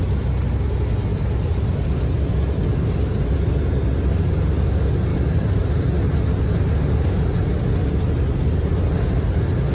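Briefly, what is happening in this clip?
Jet airliner taking off, heard from inside the cabin: a loud, steady engine roar with a heavy low rumble through the takeoff roll and into the climb-out.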